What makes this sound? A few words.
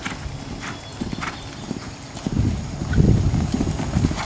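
horse hooves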